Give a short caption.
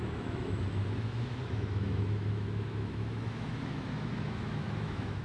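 McLaren twin-turbocharged V8 engines driving by with a deep, steady exhaust note.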